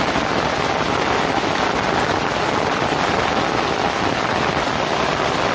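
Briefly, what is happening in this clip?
Steady rain falling on a thatched lontar palm-leaf roof, an even, unbroken hiss of drops with no change through the stretch.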